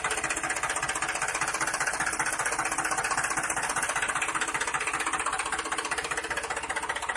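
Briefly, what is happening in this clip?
Engine running with a rapid knocking beat.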